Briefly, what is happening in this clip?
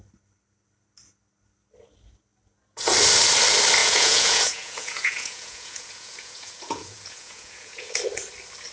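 Sliced onions hitting hot oil in a large non-stick pot.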